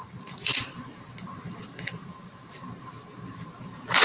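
Rubber band and plastic egg being handled: a sharp double click about a second in, a faint tick a little later, and a brief rustling burst near the end.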